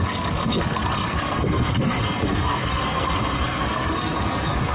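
Crane truck's engine running steadily, a low even sound.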